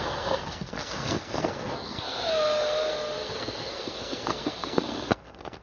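Inflatable sleeping pad being filled, air hissing steadily through its valve with a faint whistle, stopping suddenly a little over five seconds in.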